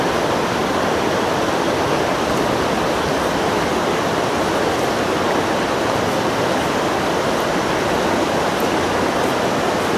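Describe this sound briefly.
Steady rushing of a mountain river running over a shallow rocky riffle.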